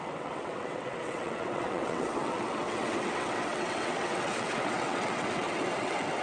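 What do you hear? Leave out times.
Passenger-train coaches rolling past on curved track: the steady noise of steel wheels running on the rails.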